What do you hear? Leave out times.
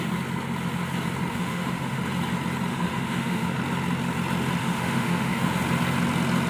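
Old combine harvester running while harvesting soybeans: a steady engine note over a broad mechanical noise. It grows louder as the machine draws near.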